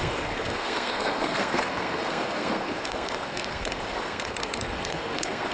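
Steady rush of moving water, surf-like. Sharp, high clicks are scattered through the second half.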